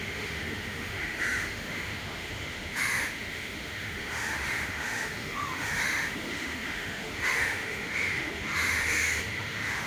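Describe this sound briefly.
Crows cawing over and over, several calls overlapping at a time, with a steady low hum underneath.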